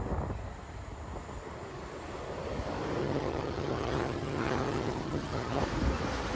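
Boeing 787-8 airliner's jet engines during landing: a steady rushing noise with a deep rumble that grows louder over the last few seconds, with wind buffeting the microphone.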